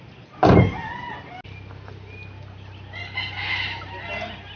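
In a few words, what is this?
rooster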